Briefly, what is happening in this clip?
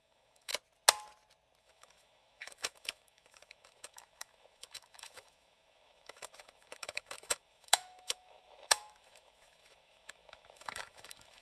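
Switches and buttons on a vintage radio-cassette player clicking irregularly, some clicks much sharper and louder than others.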